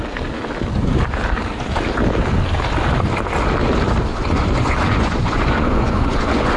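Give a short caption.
Mountain bike descending a gravel singletrack at speed: wind buffeting the action camera's microphone over the rumble of tyres on loose stone, with frequent short knocks and rattles from the bike over bumps.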